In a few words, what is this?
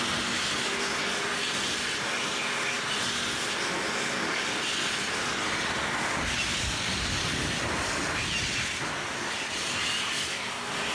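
hand dryer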